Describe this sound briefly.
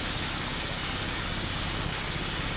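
Pneumatic air hammer drilling a power-pole hole through solid rock, with the truck's engine running under it. A loud, unbroken din that never lets up.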